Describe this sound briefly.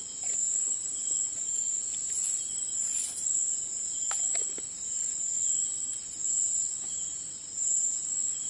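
Night insects trilling steadily at a high pitch without a break, with faint small clinks and handling sounds.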